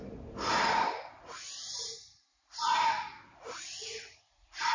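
A woman breathing deeply in and out through the nose in a chest-filling 'warrior's breath', three full breaths about two seconds apart, each a louder rush of air followed by a softer one.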